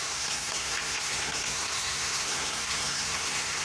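A wok of onions and mushrooms in sauce sizzling and bubbling steadily on high heat, with a few small crackles in the first couple of seconds.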